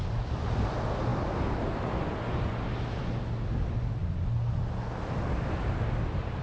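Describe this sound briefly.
Ocean surf breaking and washing up a sandy beach.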